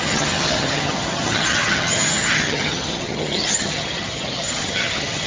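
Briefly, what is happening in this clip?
Several electric RC touring cars racing, their brushless motors whining in repeated short rising and falling sweeps as they accelerate and brake through the corners, over a steady hiss.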